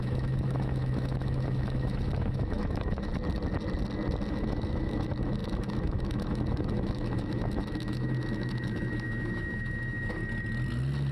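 Small-block 350 Chevrolet V8 of a custom trike running at low road speed. Its note is steady at first, drops about two and a half seconds in, and rises again near the end as it picks up.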